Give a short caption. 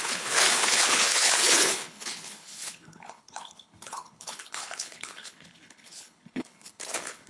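Beer poured from a swing-top bottle into a glass.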